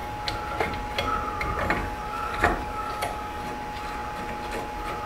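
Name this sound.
hand tools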